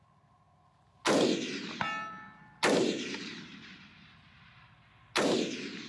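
Three rifle shots from a Colt 6920 AR-15 in 5.56 NATO, fired about a second and a half and then two and a half seconds apart. About three-quarters of a second after the first and third shots comes a short metallic ring: a steel target being hit downrange.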